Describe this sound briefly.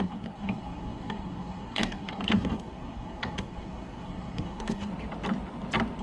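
Irregular metallic clicks and ticks from a hex-bit driver working the Allen-head screws out of a motorcycle fairing's chrome speaker grill trim, over a steady low hum.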